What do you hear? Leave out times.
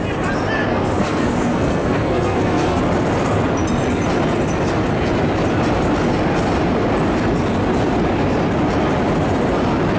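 Large crowd of voices shouting together, a dense, loud mass of sound with no clear words.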